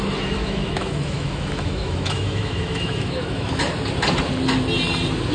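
Steady rumble of road traffic, with faint voices in the background.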